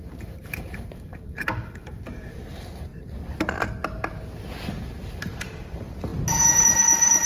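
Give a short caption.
Line boring bar turning in an excavator bracket's pin bore, its cutting tool boring through weld. A few light clicks and taps come first.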